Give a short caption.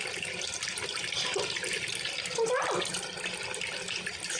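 Bathroom faucet running steadily, a thin stream splashing into a sink basin.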